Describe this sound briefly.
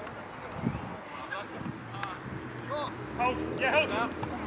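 Players shouting and calling to each other during a football game, with thuds of the ball being kicked.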